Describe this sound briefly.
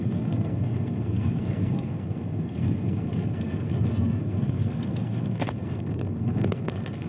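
Vehicle driving on a dirt road, heard from inside the cabin: a steady low rumble of engine and tyres on the dirt.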